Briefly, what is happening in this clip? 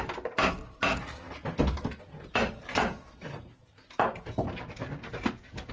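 Scattered knocks, clatters and scrapes of work by hand: a long wooden plank being picked up and set down on a brick and concrete stove top, with things handled around it on a wooden floor.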